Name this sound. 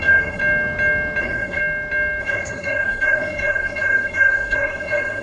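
level crossing bell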